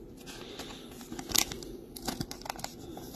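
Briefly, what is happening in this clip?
Glossy Topps Chrome baseball cards being handled and slid off one another, with light rustling and a few sharp little clicks.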